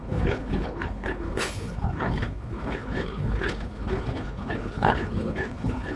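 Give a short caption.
Pigs grunting inside a slatted livestock truck, short irregular calls throughout. A few sharper sounds stand out.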